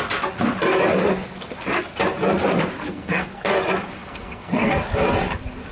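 A long-handled metal spatula scraping and turning beef and masala in a large aluminium biryani pot, in uneven strokes every second or so.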